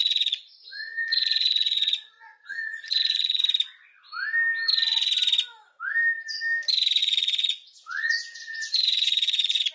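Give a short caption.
Female prenjak (prinia) calling "ngetir".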